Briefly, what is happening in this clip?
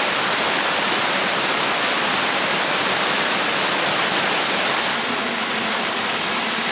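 A waterfall's water rushing and splashing over rocks.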